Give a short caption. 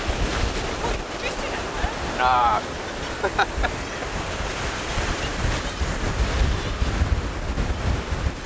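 Small sea waves breaking and washing up the beach, with gusty wind buffeting the microphone.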